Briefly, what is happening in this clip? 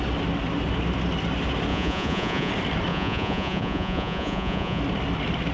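Class 42 Warship diesel-hydraulic D821's twin Maybach V12 engines running steadily as the locomotive hauls the train, heard from an open coach window behind it, under the rumble of the coaches.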